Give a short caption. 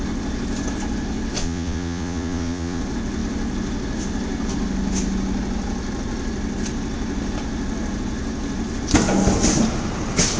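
90-ton Chicago D&K press brake running, its motor giving a steady hum.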